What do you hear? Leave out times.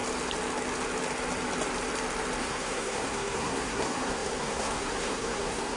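Egg omelette frying in a nonstick pan, a steady sizzle with a few faint pops, over the steady buzzing hum of the electric hob.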